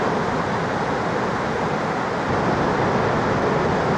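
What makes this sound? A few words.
ocean surf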